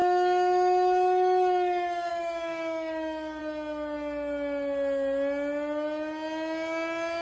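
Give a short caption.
Federal Signal Model 5 mechanical fire siren sounding a wail.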